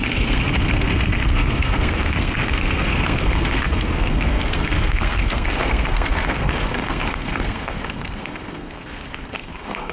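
Mountain bike riding over a rough dirt trail: tyre noise with many small clicks and rattles over a low rumble. It grows quieter about seven and a half seconds in.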